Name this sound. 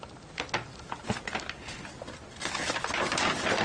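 plastic bag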